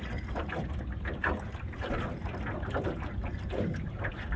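Wind rumbling on the microphone, with soft irregular clicks from a spinning reel being cranked against a small hooked fish.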